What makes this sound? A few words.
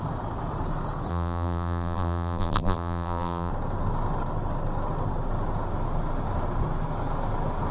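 truck engine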